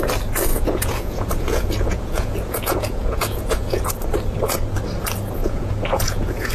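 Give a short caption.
Close-miked chewing and crunching of a lettuce-wrapped bite, made up of many short crisp crunches.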